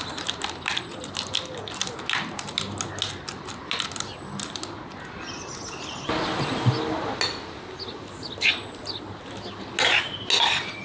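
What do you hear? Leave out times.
Farmyard poultry calling: chickens clucking, with a goose among them, in many short calls.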